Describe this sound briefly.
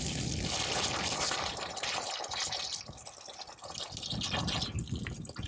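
Water poured onto the hot thermite slag and burning ground left by a breaching pen's cut, splashing and bubbling as it hits the hot spot.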